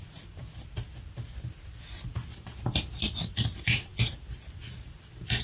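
Hands pressing, patting and shaping a ball of soft naan dough on a floured worktop: soft rubbing and light slaps, with a few louder pats about three and a half seconds in and again near the end.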